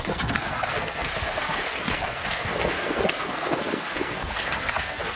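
A runner and a dog splashing at a run through floodwater on a path, with steady, irregular splashes and water spray. Wind rumbles on the microphone.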